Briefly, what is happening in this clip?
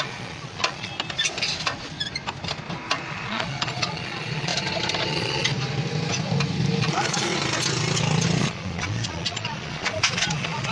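Workshop noise: a motor-vehicle engine running with a steady hum that swells and fades, sharp metallic clicks and clinks of tools on the suspension, and people talking.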